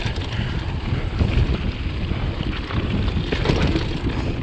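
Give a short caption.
Mountain bike ridden fast over rough dirt singletrack: a steady rumble of tyres and wind buffeting the camera microphone, with frequent knocks and rattles as the bike hits bumps and rocks.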